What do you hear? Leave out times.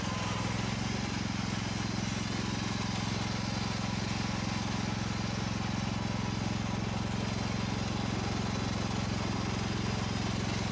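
Craftsman riding lawn mower's small engine running steadily under load as the mower drives through mud and standing water.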